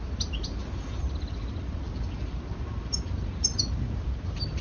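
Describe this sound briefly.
European goldfinches calling.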